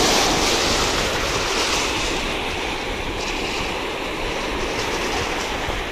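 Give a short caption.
Low sea waves breaking and washing up a sandy shore.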